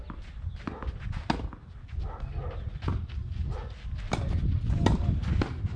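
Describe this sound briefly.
Wind rumbling on the microphone, with irregular sharp knocks through it.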